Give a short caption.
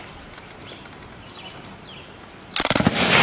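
Suppressed MAC-10 submachine gun fired full-auto in rapid bursts.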